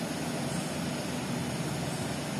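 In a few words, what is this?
background hum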